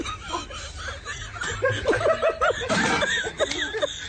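Men laughing: a burst of rhythmic chuckling laughter, about four short 'ha' syllables a second, peaking about two seconds in.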